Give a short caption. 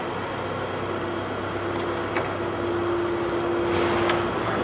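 Steady hum of an indoor arena.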